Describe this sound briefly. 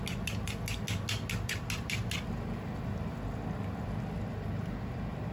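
Kitchen prep sounds over a steady low hum: a few light taps and knocks, an egg cracked over a wooden bowl.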